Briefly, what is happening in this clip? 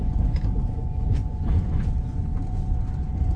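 Passenger train running, heard from inside the carriage: a steady low rumble with a constant whine and a few irregular knocks from the wheels and carriage.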